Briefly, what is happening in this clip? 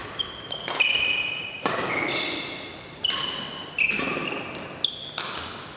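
Doubles badminton rally.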